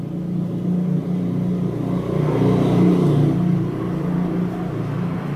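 A motor vehicle's engine passing by, growing louder to a peak about two and a half seconds in and then fading.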